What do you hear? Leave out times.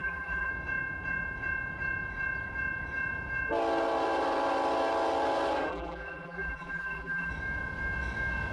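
Norfolk Southern freight locomotive's air horn sounding five separate chord blasts as the train approaches, the fourth the shortest, over the rumble of rail cars and a steady high-pitched ring.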